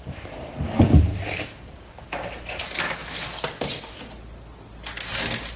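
Handling noise from the camera being moved closer: a low thump about a second in, then soft rustling and scraping.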